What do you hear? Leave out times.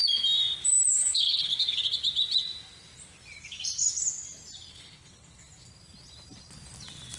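Wild birds chirping and calling, short high notes coming in bursts with quiet gaps between.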